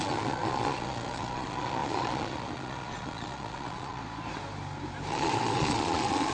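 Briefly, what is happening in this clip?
Komatsu D31 bulldozer's diesel engine running steadily as it pushes soil.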